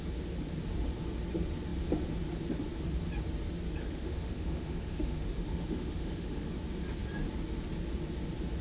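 Steady rumble of a moving commuter train heard inside a bilevel passenger car: the wheels running on the rails and the car body riding over the track, with a few faint clicks.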